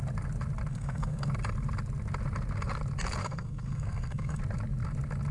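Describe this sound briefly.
Schwinn pet bike trailer rolling along a paved street: a steady low rumble from its wheels and frame, with several sharp knocks as it jolts over bumps.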